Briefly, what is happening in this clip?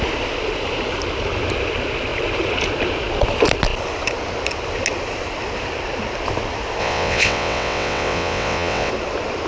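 Shallow stream water running steadily.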